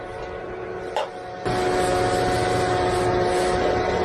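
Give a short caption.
Small gas engine on a vibrating power screed running steadily.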